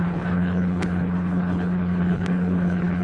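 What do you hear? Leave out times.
Speedboat engine running under way, heard from on board: a loud, steady drone that holds one pitch throughout.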